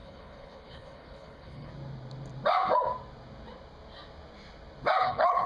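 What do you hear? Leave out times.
Small white curly-coated dog barking at a portrait it is frightened of.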